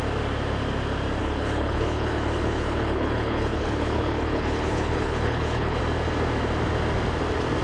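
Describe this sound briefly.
Motorcycle engine running steadily at road speed.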